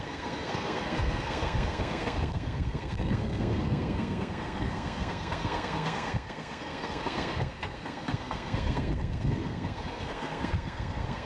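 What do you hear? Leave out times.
Freight cars of a long mixed freight train rolling past: a loud, steady rumble of steel wheels on rail, with repeated clacking and knocks as the wheels cross rail joints.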